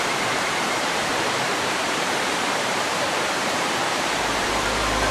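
Steady rushing of a mountain stream, an even hiss of running water. A low steady hum comes in about four seconds in.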